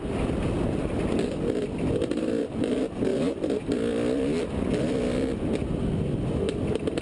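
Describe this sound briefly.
Dirt bike engine running as it is ridden along a dirt trail, its pitch rising and falling over and over with the throttle.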